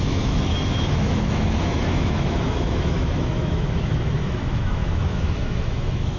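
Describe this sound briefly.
Steady street traffic noise: a continuous wash of passing vehicles with a low engine hum underneath.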